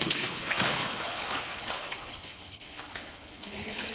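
Pool water splashing and sloshing as a collie in a life jacket swims in a hydrotherapy pool, with sharp splashes in the first couple of seconds settling into gentler lapping.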